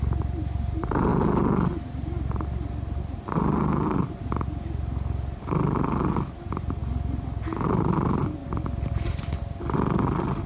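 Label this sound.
cat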